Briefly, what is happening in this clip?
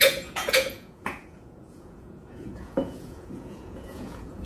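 Small spoon clinking and tapping against a glass jar in sharp, irregular strikes.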